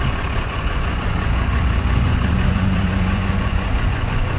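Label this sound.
truck engine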